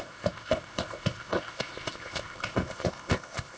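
A knife chopping on a wooden cutting board in quick, slightly irregular strokes, about four a second.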